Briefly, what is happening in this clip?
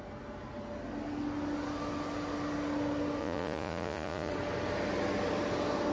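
Ravo 340 street sweeper's engine running steadily at idle, with a steady whine over a low hum.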